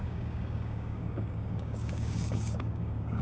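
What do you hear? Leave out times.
A 225-horsepower outboard motor runs with a steady low hum under a rushing wash of wind and water.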